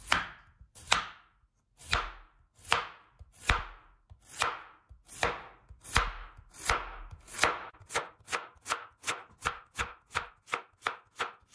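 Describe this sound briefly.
Knife slicing a zucchini into rounds on a wooden cutting board, each cut ending in a crisp tap on the board.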